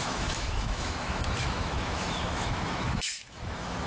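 Sharp clicks from a hydraulic tree trunk injector as its needle tip is seated in a drilled hole in the trunk and the dose begins: a few light clicks, then one loud, sharp click about three seconds in.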